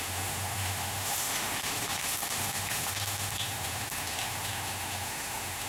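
Wheat parotta deep-frying in hot oil in an iron kadai: a steady sizzle with scattered crackles and pops.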